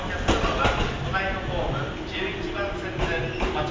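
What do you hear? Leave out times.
E257 series electric multiple unit running into the station: a steady low rumble with dense clicking and clattering as its wheels pass over rail joints and points.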